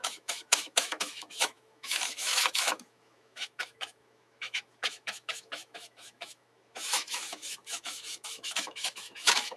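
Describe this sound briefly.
A paintbrush scratching and scrubbing acrylic paint onto a painting surface in quick, rough dry-brush strokes. The strokes come in runs with pauses between them.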